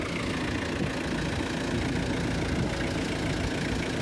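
Vehicle engine idling steadily, heard from inside an SUV's cabin.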